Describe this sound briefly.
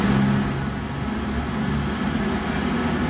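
CrossCountry Voyager diesel multiple unit running close by at a station platform: its underfloor diesel engines give a steady hum whose pitch shifts a few times, along with rail and wheel noise.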